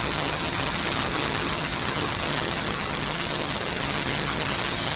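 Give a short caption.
Whitewater of a mountain torrent cascading over boulders in a gorge: a loud, steady, unbroken rush of water.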